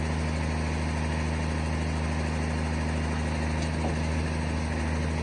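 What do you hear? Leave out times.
MB-trac tractor's diesel engine running steadily at one constant speed, driving the hydraulics of a trailer-mounted timber crane. A deep, unchanging hum.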